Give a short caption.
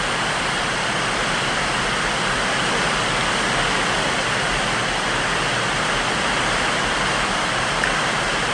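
Steady rush of river water running over rocky rapids.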